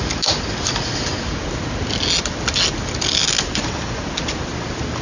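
Scissors snipping paper: a few quiet cuts, the sharpest a crisp snip about half a second in, then a handful of softer snips and paper rustles a couple of seconds later.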